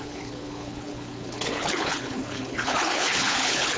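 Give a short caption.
Water splashing and sloshing in a baptismal tank as a person is immersed backwards under the water and raised again.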